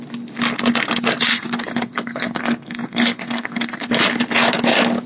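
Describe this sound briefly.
Foil-and-plastic wrapper of a hockey card pack being crinkled and torn open by hand.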